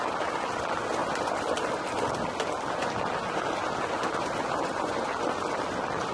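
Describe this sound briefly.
Car tyres rolling over a loose gravel road: a steady, dense crunching crackle of stones under the tyres, with scattered sharp ticks of pebbles.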